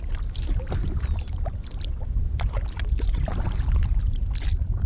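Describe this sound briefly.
Sea kayak being paddled: water splashing and dripping off the paddle blades in an irregular patter, over a low rumble of wind on the microphone.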